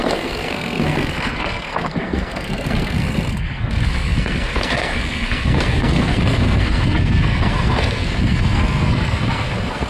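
Wind buffeting a GoPro's microphone as a Specialized Status mountain bike runs fast downhill over slab rock, with tyre noise and scattered clicks and rattles from the bike, a cluster of them near the end.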